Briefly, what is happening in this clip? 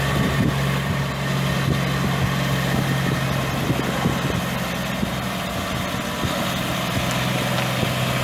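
Caterpillar C12 inline-six turbo diesel in a 2004 Freightliner FLD120 SD semi truck, idling steadily.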